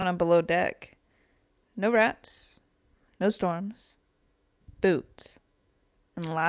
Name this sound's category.
Speech > Solo speech